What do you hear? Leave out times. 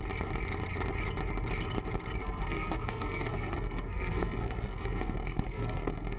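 TEM2 diesel shunting locomotive under way: its six-cylinder diesel engine runs with a steady, even drone, with faint ticks and rattles over it.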